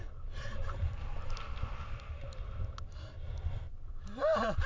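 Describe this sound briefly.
Wind rushing over a body-worn camera's microphone during a rope jump's free fall and swing, a steady low rumble with scattered clicks.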